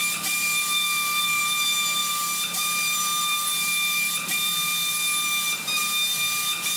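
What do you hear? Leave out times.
Paint spray gun running.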